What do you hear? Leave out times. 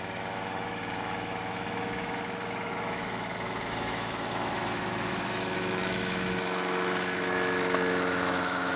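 Grumman AA-1C light aircraft with a 125-horsepower piston engine, its engine and propeller droning as it passes overhead and climbs away.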